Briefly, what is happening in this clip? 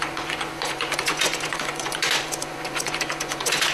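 Typing on a laptop keyboard: irregular bursts of quick key clicks with short pauses between them, over a low steady hum.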